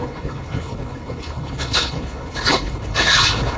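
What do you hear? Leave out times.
Spatula stirring and scraping tofu and tempeh in a pan.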